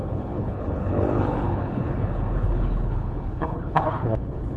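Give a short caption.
Street traffic and engine noise.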